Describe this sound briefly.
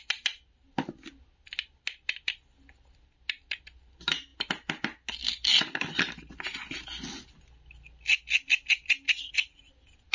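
Toy play-food pieces of plastic and wood are handled and knocked together, giving runs of quick clicking taps with short pauses between them.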